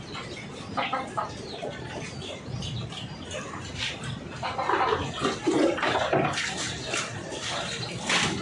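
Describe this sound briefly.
Pigs eating wet feed from bowls.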